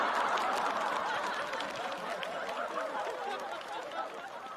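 Studio audience laughing with some scattered claps after a stand-up punchline, loudest at the start and dying away gradually.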